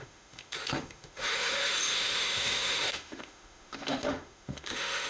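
Milwaukee Fuel cordless drill-driver backing screws out of a Bluetooth speaker's plastic back panel: one steady run of about two seconds, then a second run starting near the end, with clicks of the tool being handled and set on the screws in between.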